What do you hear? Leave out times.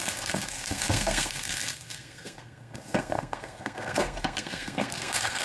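Foil trading-card packs crinkling and tearing as they are handled and opened: a dense, irregular run of sharp crackles.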